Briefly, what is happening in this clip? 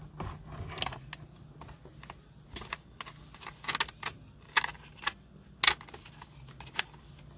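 Scattered light clicks, taps and clatter of plastic and metal parts being handled at a car's bare steering column.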